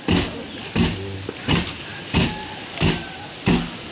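A heavy wooden post rammed end-down into the ground over and over to tamp the soil, six strikes in an even rhythm a little under a second apart.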